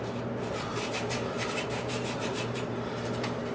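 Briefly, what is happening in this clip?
220-grit sandpaper rubbing quickly back and forth on the copper rod of a gas water heater's flame sensor, a steady run of scratchy strokes. The sensor is being sanded clean because the heater keeps shutting off, and a dirty sensor is the suspected cause.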